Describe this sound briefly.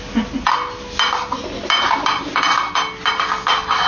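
Plastic bowl knocking and scraping against a metal plate while a mound of stiff maize meal (kawunga) is pressed and shaped, a string of sharp irregular knocks and clicks.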